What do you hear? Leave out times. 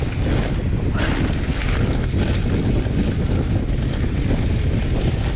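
Wind buffeting the microphone and mountain bike tyres rolling over a loose, dusty dirt singletrack, with the bike clicking and rattling now and then over bumps.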